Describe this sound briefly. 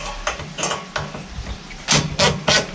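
DeWalt cordless drill driving a screw into wood.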